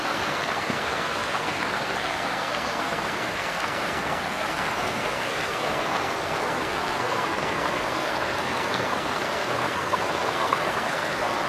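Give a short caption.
Mountain stream running over rocks.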